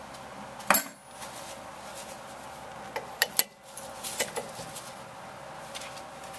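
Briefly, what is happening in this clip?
Ratchet and socket clinking against the rear brake caliper's 14 mm slide bolt as it is fitted and worked. There are a few sharp metal clinks.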